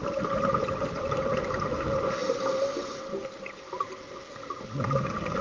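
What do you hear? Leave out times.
Underwater audio of a scuba diver breathing through a regulator.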